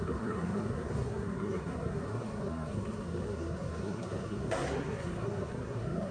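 Steady low rumble of indoor arena background noise, with a single sharp knock about five seconds in.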